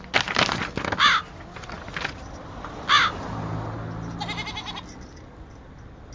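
Crows cawing a few times, then a bleating animal call of about two seconds, about three seconds in.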